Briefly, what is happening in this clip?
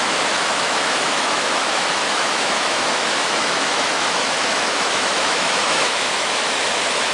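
Nugget Falls, the glacier-fed waterfall beside Mendenhall Glacier, heard close up at its base: a loud, steady rush of water pouring down the rock face and crashing into the pool.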